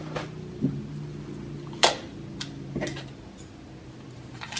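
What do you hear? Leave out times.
Handling sounds of balloon work: scissors snipping tape and tape pressed onto an inflated foil balloon, with the foil crinkling and rustling as it is turned. Scattered sharp taps and clicks.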